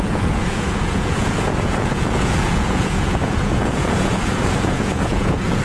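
Wind buffeting a phone's microphone inside a moving car on the freeway: a loud, steady rumble.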